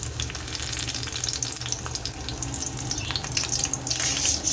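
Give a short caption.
Eggplant slices shallow-frying in oil in a steel pan, sizzling with a steady fine crackle. A low steady hum runs underneath.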